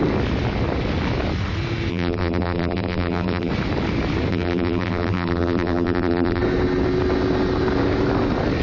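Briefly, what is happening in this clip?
Honda CB125 twin's four-stroke engine pulling steadily under way, with wind buffeting the microphone.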